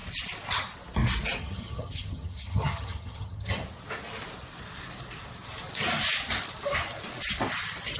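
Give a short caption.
Scattered light knocks and clicks, irregularly spaced, with quieter rubbing and handling noise between: hands and a plastic washing-up liquid bottle being handled on a stone worktop.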